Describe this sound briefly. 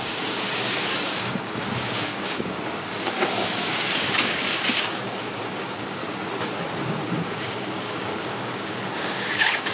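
A long cake knife sawing through baked sponge cake and scraping crumbs across a metal worktable.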